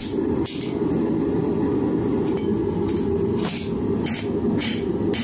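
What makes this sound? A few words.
hammer on anvil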